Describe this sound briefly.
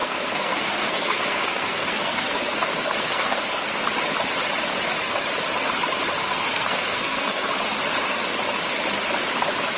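Mountain river rushing and splashing over stones in a steady, even flow.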